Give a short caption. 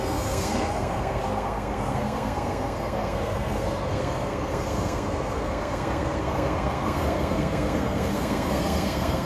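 MTR M-Train subway train running through a tunnel, heard from inside the carriage: a steady rumble of wheels and motors on the track.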